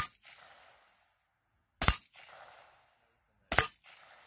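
Three gunshots about two seconds apart, each a sharp crack followed by a short, fainter ringing tail.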